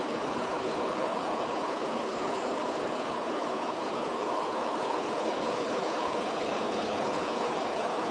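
Ascot R600 cup-brush distressing machine running, its motors and spinning brushes giving a steady whirring hiss with a faint steady whine.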